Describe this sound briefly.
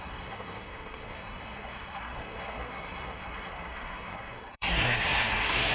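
Train running past on the rails.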